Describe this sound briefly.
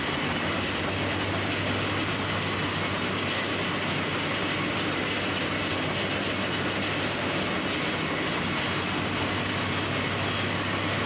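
Ship's engine-room machinery running: a loud, steady mechanical din.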